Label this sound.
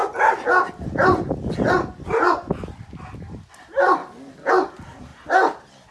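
dog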